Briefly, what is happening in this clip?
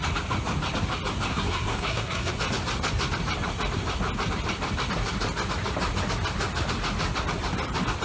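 Narrow-gauge steam train running, heard from an open gondola car: a steady rush of wheels clacking on the rails and the K-36 steam locomotive No. 481 working.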